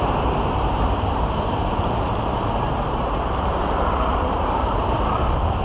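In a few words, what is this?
road traffic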